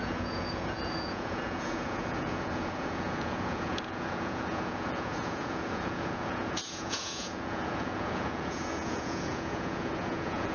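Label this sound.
diesel locomotive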